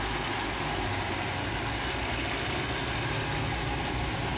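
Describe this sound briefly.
iRobot Roomba 780 robot vacuum starting to clean.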